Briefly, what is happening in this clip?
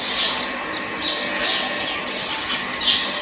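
Many birds chirping together: a dense, unbroken chorus of quick, high chirps and twitters.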